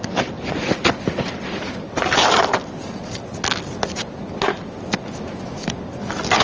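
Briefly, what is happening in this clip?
Sheets of paper torn by hand into small scraps, with quick, irregular rips and some crinkling of the pieces.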